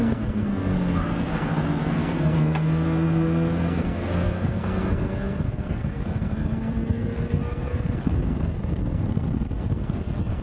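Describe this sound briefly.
BMW E30 SpecE30 race car's 2.5-litre straight-six heard from inside the cockpit under racing load.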